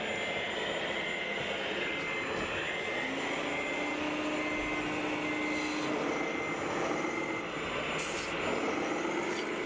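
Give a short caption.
Radio-controlled model truck sound modules playing a diesel engine that runs and revs, with a reversing beeper sounding steadily throughout.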